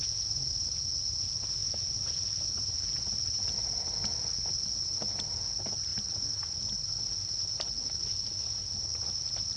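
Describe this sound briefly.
Insects buzzing in one steady, unbroken high-pitched drone, with scattered faint clicks and rustles.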